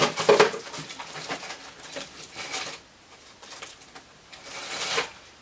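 Clicks, light taps and rustling of small objects being handled on a work table, busiest in the first second, with a brief rustling swell about five seconds in.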